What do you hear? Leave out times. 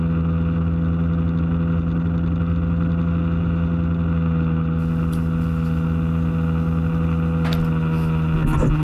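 A small aluminum boat's motor running steadily at cruising speed with an even drone, the hull hissing through the water.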